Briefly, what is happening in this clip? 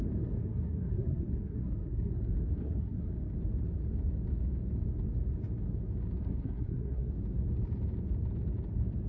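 Airbus A320 cabin noise on landing.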